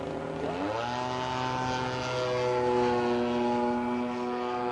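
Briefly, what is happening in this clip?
Radio-controlled Edge 540 aerobatic model plane's engine and propeller running in flight, a steady buzzing note that swells and fades as the plane moves about the sky.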